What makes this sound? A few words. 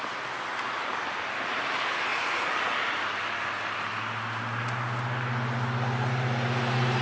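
rescue gear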